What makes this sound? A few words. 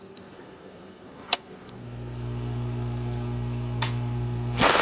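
machine hum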